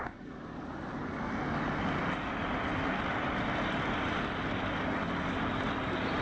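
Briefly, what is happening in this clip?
Large luxury limousine driving, with steady road and engine noise that changes abruptly at each cut between shots.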